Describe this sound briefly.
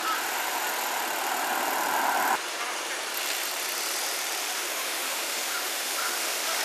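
Roadside outdoor ambience with steady road noise from passing cars.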